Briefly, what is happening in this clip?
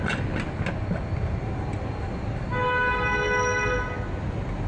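Clicks and knocks as the lid and motor unit are fitted onto a stainless-steel bowl chopper loaded with paper scraps.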